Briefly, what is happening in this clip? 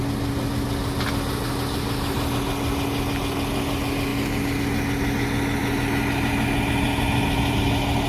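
RA2 diesel railcar's engine idling at a standstill: a steady low hum with a constant pitch.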